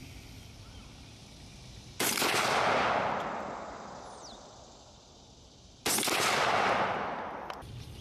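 Two shots from a Browning Maxus II 12-gauge semi-automatic shotgun firing 3-inch #6 shells, about four seconds apart. Each blast is followed by a long echo that dies away over about two seconds.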